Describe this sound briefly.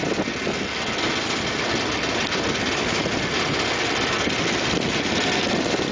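A river ferry's engine running steadily while the boat is under way, a loud continuous drone without change.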